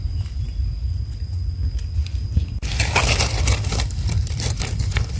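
Dry leaf litter crackling and crinkling as hands clear the fallen leaves around a red Russula mushroom on the forest floor. The stretch is faint with a few clicks, then from about two and a half seconds in comes a string of sharp crackles.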